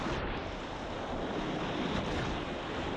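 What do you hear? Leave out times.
River whitewater rushing around a kayak as it runs a class 2/3 rapid, a steady rush of water that grows steadily louder as the boat moves into the foaming white water.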